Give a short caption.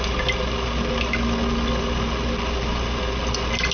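Lime juice dripping and splashing into a steel pot of jabuticaba pulp as a lime half is squeezed by hand.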